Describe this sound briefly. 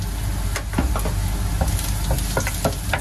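Chopped garlic sizzling in hot oil in a nonstick pan, being sautéed until golden. A wooden spoon stirs it.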